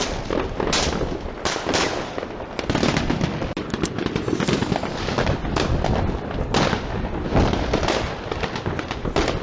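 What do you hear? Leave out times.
Fireworks going off without pause: a dense, overlapping stream of bangs and crackles.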